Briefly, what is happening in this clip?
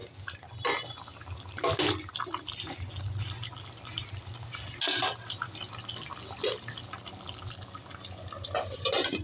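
A cooking utensil clinking and scraping against a metal cooking pot while pieces of chicken are stirred, in irregular sharp knocks, several of them loud, over a low steady hum.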